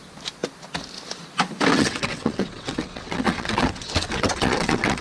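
Engine under tray being pried off its clips and pulled down from the underside of a Subaru STi: scattered clicks at first, then a busy run of clattering and scraping from about two seconds in.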